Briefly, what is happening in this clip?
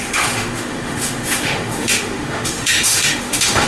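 Irregular clinks and clatters of metal dishes and utensils.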